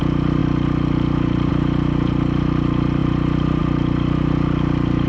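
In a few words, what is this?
motorcycle engine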